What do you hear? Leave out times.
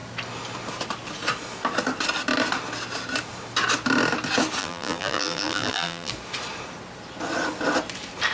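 Cut paper pieces being handled, folded and rubbed as glued tabs are pressed down, a run of scattered rustles, scrapes and light taps.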